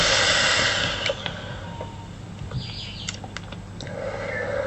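A long hissing draw through a VooPoo Drag vape mod's atomizer at 50 watts, lasting a little over a second, followed by a few faint clicks and a soft exhale of vapour near the end.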